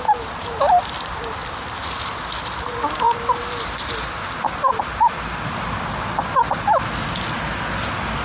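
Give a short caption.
Foraging hens clucking softly.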